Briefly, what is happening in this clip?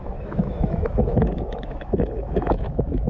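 Muffled water sloshing and knocking against an action camera held underwater: a dense low rumble with many short knocks through it.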